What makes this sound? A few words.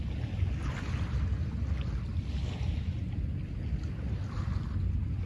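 waves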